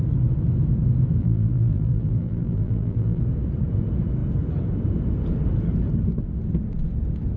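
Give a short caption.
Cabin noise of a Boeing 737-800 touching down and rolling out on the runway with its spoilers raised: a loud, steady rumble of the CFM56 engines, airflow and wheels.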